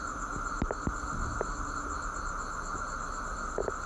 Soundscapes > Nature
Âm Thanh Đêm Sau Cơn Mưa - Night Sound After Rain
Night sound from bath room window after rain. Record use iPhone 7 Plus smart phone 2025.10.08 00:53
night, rain, environment, nature